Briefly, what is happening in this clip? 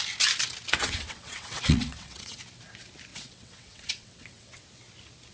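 Crumpled paper ball crinkling in irregular spurts as a kitten bats and bites at it.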